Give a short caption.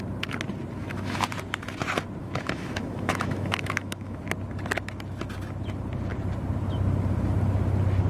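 Foil-lined Onisi alpha-rice pouch crinkling and crackling as it is opened and handled.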